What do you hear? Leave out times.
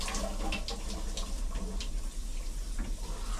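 Water spraying from a hand-held shower head in a small shower stall, splashing unevenly.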